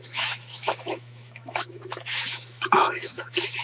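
Paper pages of a softcover art-journal book rustling as a page is turned over and pressed flat, in several short bursts. A steady low hum runs underneath.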